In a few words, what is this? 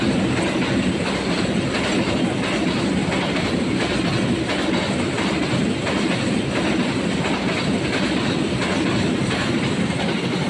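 freight train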